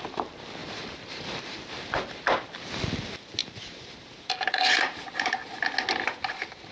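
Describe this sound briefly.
Scattered light metallic clicks and taps of a T-handle hex key and cover bolts as the front sprocket cover is fastened back onto a Suzuki GSX-R engine.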